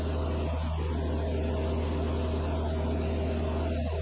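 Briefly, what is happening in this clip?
Van's RV-6A's piston engine and propeller running steadily at cruise power, a constant low drone heard from inside the cockpit.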